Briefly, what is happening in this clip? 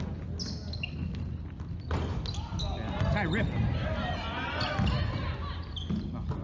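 Basketball game in a gym: the ball bouncing on the hardwood floor in repeated sharp knocks, with short high squeaks of sneakers on the court, under players' and spectators' shouts in the echoing hall.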